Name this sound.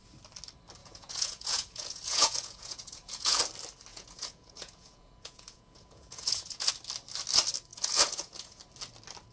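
card pack wrapper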